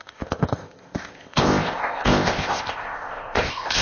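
Rifle gunfire in a mountain firefight. A quick burst of sharp shots comes about half a second in, then heavy, loud reports about one and a half seconds in, again past two seconds and near the end, each dying away in a long echo.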